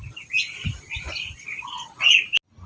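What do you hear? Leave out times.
Poultry chirping.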